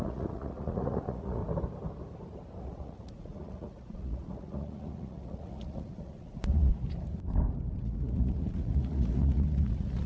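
Thunder rumbling through a lightning storm. A sharp crack about six and a half seconds in is followed by a long, loud, rolling rumble.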